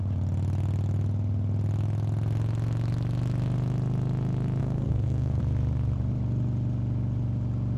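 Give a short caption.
Motorcycle engine running steadily at road speed, heard from the bike's rear with road and wind noise.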